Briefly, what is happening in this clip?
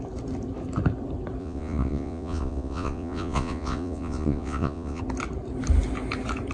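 Beagle puppy chewing a sweet potato treat: soft, irregular crunches and clicks of teeth on the chewy snack.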